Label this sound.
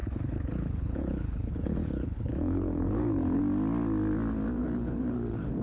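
engine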